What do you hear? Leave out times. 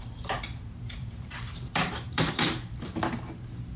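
A few light metallic clicks and clinks.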